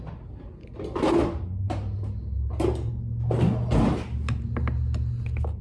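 A screwdriver scraping and knocking against the stuck clutch housing of a Stihl trimmer power head as it is pried loose, in several short bursts.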